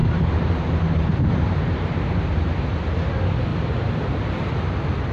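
Steady outdoor background noise, heaviest in a low rumble, with no distinct events.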